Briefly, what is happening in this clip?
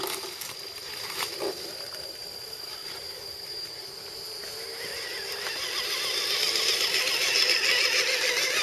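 Steady high-pitched insect drone that swells and fades several times, mixed with the faint crunch of dry leaves and the electric whine of 1:10 scale RC crawler trucks creeping down a leaf-strewn dirt trail.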